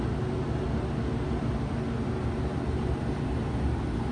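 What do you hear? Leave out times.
Steady low rumble inside a moving Ferris wheel gondola as it travels round.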